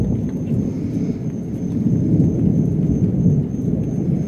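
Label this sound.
thunder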